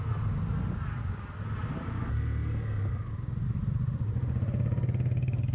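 Motorcycle engine running steadily while the bike is ridden, a low drone with road and wind noise over it.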